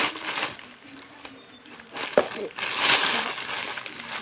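Clear plastic wrapping rustling and crinkling as it is handled, with one sharp tick about two and a half seconds in.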